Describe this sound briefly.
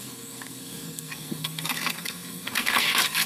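Plastic clicking and rattling as a water softener's brine-tank foot valve assembly is pulled up out of its PVC brine well tube.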